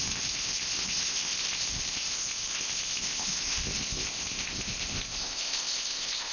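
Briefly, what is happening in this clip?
Heavy rain falling steadily on a flooded street and puddles, a constant hiss of drops splashing on water.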